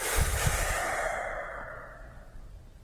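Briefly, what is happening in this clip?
A person taking a deep breath in.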